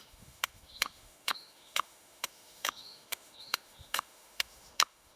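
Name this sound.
axe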